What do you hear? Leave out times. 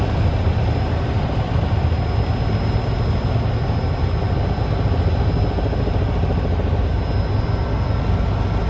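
Helicopter rotor and turbine noise heard from inside the cabin in flight.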